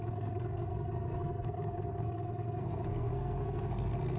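Jon boat's outboard motor running at a steady speed, a constant even pitch without revving.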